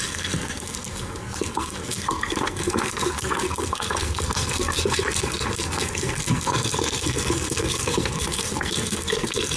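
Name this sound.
pouring liquid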